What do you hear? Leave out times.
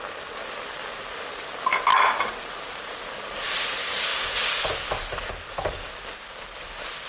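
A wooden spoon stirring and scraping food in a hot black steel wok.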